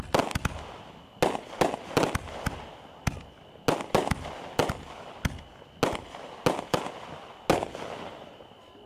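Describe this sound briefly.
Aerial fireworks launching and bursting.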